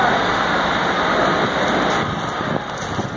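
Steady background noise of an industrial construction site, an even rumble and hiss as from distant engines and machinery, easing somewhat about two seconds in.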